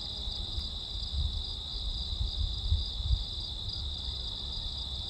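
Insects chirping steadily in the surrounding grass and fields, a faint continuous high-pitched trill with a light regular pulse.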